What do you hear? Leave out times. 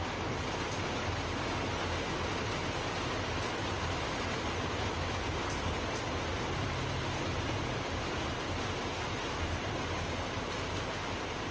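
Steady, loud hiss with no distinct events.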